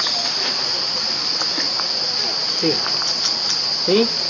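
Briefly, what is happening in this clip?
A steady, high-pitched insect drone that holds unbroken throughout, with a few scattered short clicks and knocks over it.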